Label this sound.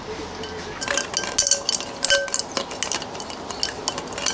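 ice in glass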